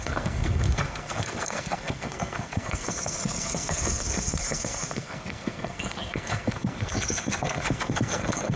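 Hoofbeats of a ridden Tennessee Walking Horse gaiting on packed dirt, a quick, steady run of muffled knocks.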